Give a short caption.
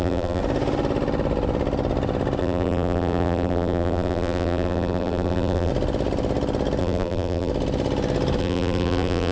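Small fishing boat's inboard engine running steadily while the boat is under way, an even, unchanging drone.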